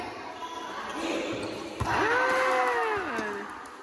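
A volleyball struck hard, a sharp smack about two seconds in, followed at once by a long, loud shout from a player that rises and falls in pitch, echoing in a large gym hall.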